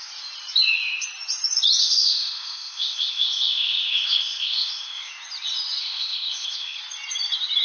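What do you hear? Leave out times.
Small songbirds singing.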